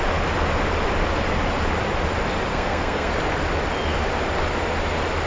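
Steady rushing hiss of flowing river water, even and unbroken.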